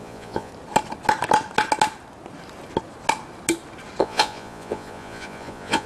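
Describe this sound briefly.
Irregular sharp knocks and clicks of wooden sticks being worked and fitted against a portable wood stove's leg supports.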